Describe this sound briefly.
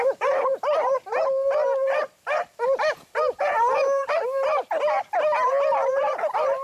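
A pack of beagles baying on a rabbit's track, several hounds' voices overlapping in a continuous string of short cries.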